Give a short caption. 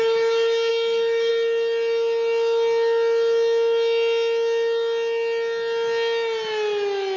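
ACA Banshee 115 electromechanical outdoor warning siren sounding the attack signal.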